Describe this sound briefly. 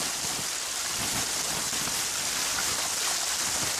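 Small stream running over rocks.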